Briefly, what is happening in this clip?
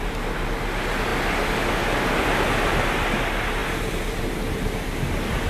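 Sea water rushing and churning along the hull of a moving cruise ship, a steady wash.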